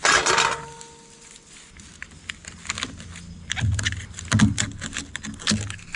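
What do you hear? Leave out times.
Oyster shells clicking and cracking as a knife prises open clustered oysters on a wooden board.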